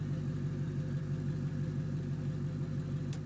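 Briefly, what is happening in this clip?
Ford Mustang engine idling steadily with the hood open: the running donor car during a jump-start.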